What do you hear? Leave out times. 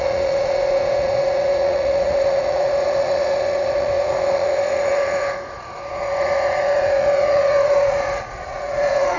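Tarot 450 electric RC helicopter's motor and rotors whining, settling at a steady high pitch.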